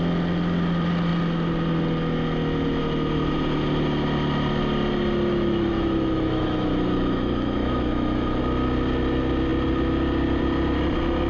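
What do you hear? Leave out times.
Vehicle engine running while driving, its pitch falling and rising again several times as the revs change, over a steady low rumble.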